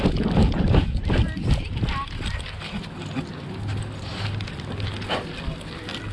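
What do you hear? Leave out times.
Husky moving about with an action camera strapped to her back: a quick, continuous run of footfall knocks and harness jostling right on the microphone, over a low rumble.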